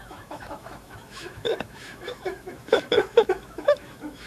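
A man's quiet, stifled laughter: short broken chuckles and snickers, clustering about one and a half seconds in and again past the middle.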